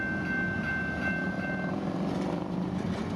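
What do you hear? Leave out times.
PCC streetcar running on its rails with a steady rumble.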